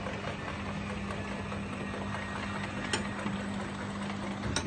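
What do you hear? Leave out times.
Automatic bottle-filling line running.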